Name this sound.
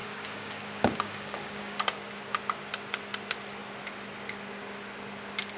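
ratchet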